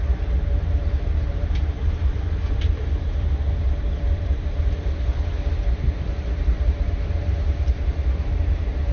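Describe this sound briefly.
Sea Ray Sundancer's MerCruiser 7.4 inboard engine running at slow cruising speed, a steady low rumble with a faint hum above it.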